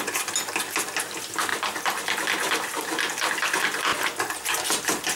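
Wire whisk beating a thickening orange sauce in a small stainless-steel saucepan, the wires clicking and scraping against the pan in a quick, uneven run.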